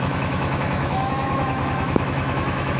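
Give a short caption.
Engine-driven mobile rice mill running steadily while milling paddy into rice.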